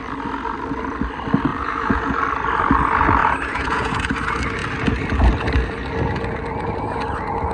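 Battery-powered toy ride-on motorcycle running, its small electric motor giving a steady whine while the plastic wheels crackle over gravel with scattered clicks.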